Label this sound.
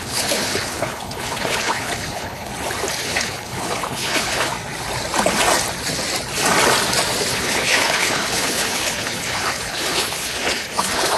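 lake waves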